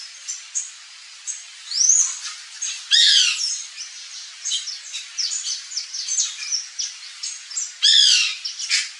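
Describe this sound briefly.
White woodpeckers calling.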